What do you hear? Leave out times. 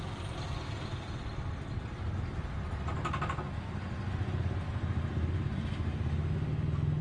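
Diesel locomotive engine running as the locomotive moves along the yard tracks, growing louder as the engine works harder.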